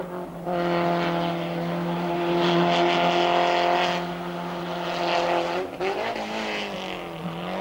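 Race car engine, a Peugeot 205 hatchback, held at high revs up a hill-climb road. It grows loudest as the car passes about two and a half seconds in, then the revs dip and climb again a couple of times near the end.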